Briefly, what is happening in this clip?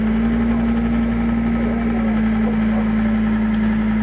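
A loader's engine running steadily, its hum stepping slightly up and down in pitch.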